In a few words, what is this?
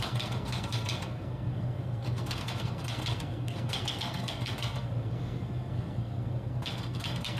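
keyboard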